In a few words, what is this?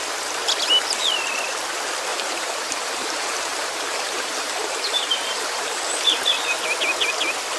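bird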